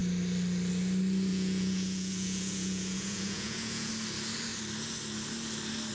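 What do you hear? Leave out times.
Diesel pulling tractor's engine under full load hauling a weight sled.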